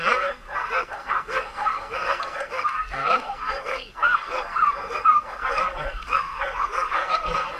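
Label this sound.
dogs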